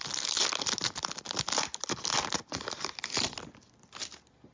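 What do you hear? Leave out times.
A Pokémon trading-card booster pack's foil wrapper being torn open and crinkled.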